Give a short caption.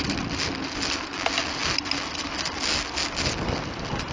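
Road noise from passing motor traffic mixed with wind rushing over a bicycle-mounted camera's microphone.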